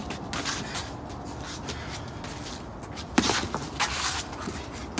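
Feet shuffling and scuffing on a concrete floor during boxing sparring, with a few sharp slaps of boxing gloves landing, the loudest about three and a half seconds in and a few more about a second later.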